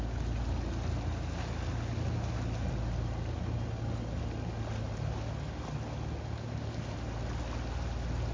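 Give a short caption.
Twin outboard motors of a Boston Whaler running at low speed during joystick maneuvering: a steady low hum, with propeller wash churning the water.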